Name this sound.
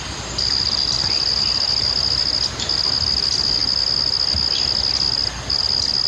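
insects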